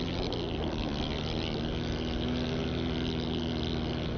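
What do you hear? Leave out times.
Kawasaki KLX110's small single-cylinder four-stroke engine being ridden hard, revving up and easing off again and again, its pitch climbing through each gear and dropping at shifts and corners.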